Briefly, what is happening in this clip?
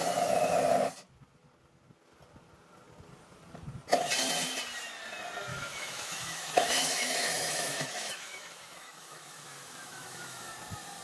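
Handheld electric circular saw cutting along a thick wooden slab in three loud bursts. After the last one, the trigger is released and the blade's whine falls slowly as it spins down. A single sharp knock sounds during the spin-down.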